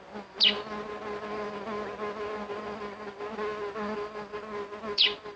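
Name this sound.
insect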